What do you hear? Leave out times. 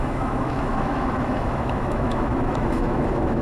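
Steady low rumble of outdoor night background noise, with a few short, faint clicks on top.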